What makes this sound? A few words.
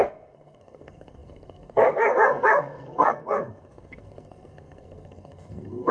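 dog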